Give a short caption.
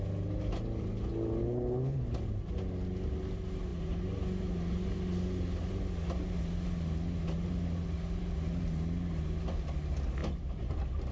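Off-road 4x4's engine working under load on a muddy track, its revs rising and falling again and again, with a few knocks mixed in.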